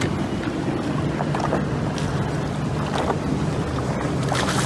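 Steady low rumble of wind on the microphone and water around a small boat, with scattered short splashes and knocks as a snook is grabbed at the side of the boat and lifted from the water.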